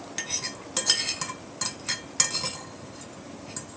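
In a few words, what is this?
cutlery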